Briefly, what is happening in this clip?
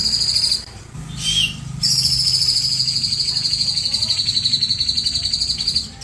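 Cucak jenggot (grey-cheeked bulbul) singing long, high, rattling trills, three in a row, each opened by a short slurred note. These are the 'tembakan' shots of a cililin that the bulbul has learned to mimic.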